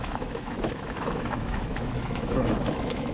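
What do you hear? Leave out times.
Electric motorbike riding over a rough, rutted dirt track: wind rushing over the microphone with many small rattles and knocks from the bike jolting on the bumps.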